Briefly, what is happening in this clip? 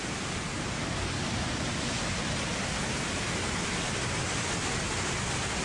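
A waterfall's steady rush of falling water, loud and unchanging throughout.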